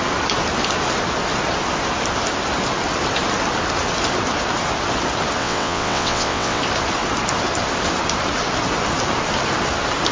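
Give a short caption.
Rain: a steady, even hiss with many scattered sharp drop ticks. It is used as the masking track of a subliminal audio.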